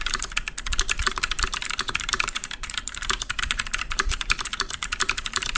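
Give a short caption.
Fast, continuous typing on a mechanical keyboard: a dense, unbroken clatter of keystrokes with little bass.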